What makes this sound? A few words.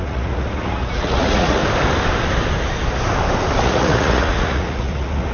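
waves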